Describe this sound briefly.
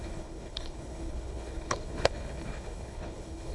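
A few short sharp clicks and taps as a popper lure is handled out of a plastic tackle box and clipped onto the fishing line.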